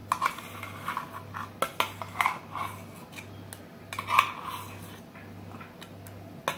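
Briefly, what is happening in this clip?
Steel utensils clinking and scraping against stainless-steel vessels as thick jackfruit paste is scraped out of one vessel into a pot of milk mixture. The sound comes in short irregular clusters of clinks.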